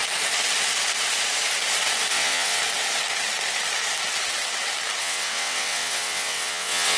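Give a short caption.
Food sizzling in hot oil in a pan.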